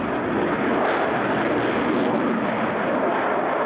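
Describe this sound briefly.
Fighter jet flying a tight turn overhead; its engine noise is a steady, even rush that holds level without sudden changes.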